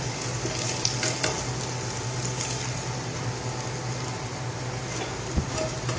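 Garlic and onion frying in hot oil in a pan, a steady sizzle, with a spatula scraping and knocking against the pan a few times as they are stirred.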